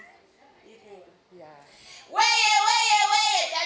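A woman's high-pitched voice held long and loud into a microphone, starting about two seconds in, with a slightly wavering pitch. Only faint voices come before it.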